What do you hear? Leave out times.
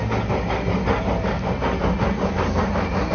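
Strasburg Rail Road steam train passing: the locomotive's steam exhaust and hiss, with the passenger cars rolling along the rails.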